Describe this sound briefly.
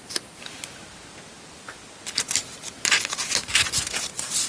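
Paper pieces being handled on a cork desk: quiet, irregular rustles, slides and light taps as cut paper circles are picked up, moved and tucked into paper pockets.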